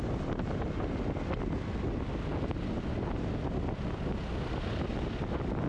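Steady, heavy wind buffeting on the microphone of a camera on a scooter riding at road speed.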